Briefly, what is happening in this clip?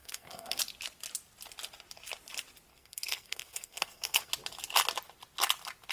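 Chocolate bar wrapper and its gold foil crinkling and tearing as they are peeled open by hand, in a run of short crackles with brief pauses between.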